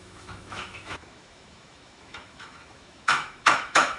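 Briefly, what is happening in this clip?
Metal tubes and plastic connectors of a clothes rack being handled and fitted together.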